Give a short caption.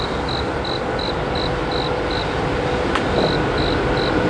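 Insects chirping in quick groups of three or four.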